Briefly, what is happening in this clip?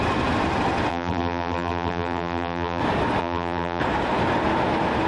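British Rail Class 31 diesel locomotive's English Electric V12 engine running steadily as it moves its train slowly through the station, with a steady whine over the engine noise.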